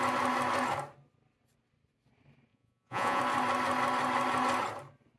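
Small Janome New Home travel sewing machine stitching at its single fixed speed, a steady motor hum with the needle running. It stops about a second in and starts again about two seconds later for another short run.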